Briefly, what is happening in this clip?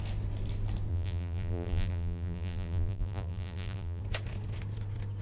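Crinkling and rustling of a small clear plastic packet being handled and opened, in quick irregular crackles, over a steady low hum.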